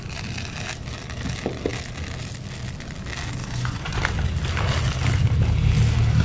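Dry brown rice grains pouring into a plastic container partly filled with white rice, a grainy rustle that grows louder in the second half.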